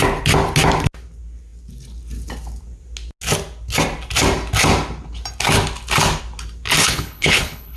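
Chef's knife slicing onion on an end-grain wooden cutting board, a few quick strokes, then after a short pause steady slicing of a Korean green onion (daepa), the blade tapping the board about twice a second.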